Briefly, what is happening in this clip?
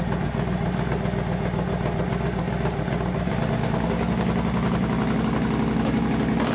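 Triumph Scrambler parallel-twin motorcycle idling through a straight-through race-can silencer freshly repacked with new wadding.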